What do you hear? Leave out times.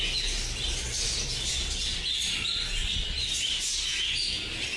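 A large flock of budgerigars chattering and chirping loudly and without pause, with wings flapping now and then as birds fly in and out.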